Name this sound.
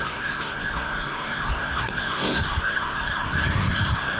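siren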